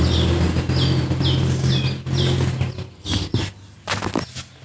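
A bird chirping over and over in short falling notes, over a low steady hum that stops about three seconds in. Near the end come several sharp clicks and knocks of parts being handled.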